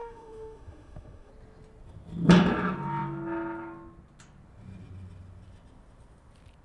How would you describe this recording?
manipulating with three garbage container lids for a short solo